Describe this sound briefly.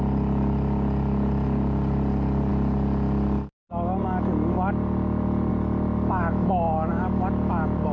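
Suzuki 2.5 hp outboard motor running steadily, pushing a small boat along at cruising speed.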